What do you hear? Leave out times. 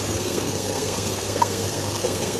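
Steady splashing and trickling of water pouring from a pipe into an aquaponics tank.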